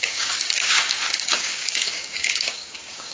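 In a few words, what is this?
clicking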